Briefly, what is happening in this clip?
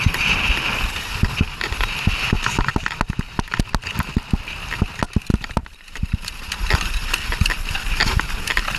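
Mountain bike being ridden over rough cross-country trail: steady rumbling tyre noise with frequent irregular rattles and knocks from the bike over bumps.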